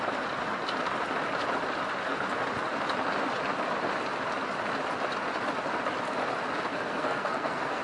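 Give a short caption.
Steady rain falling, a dense even patter with no breaks.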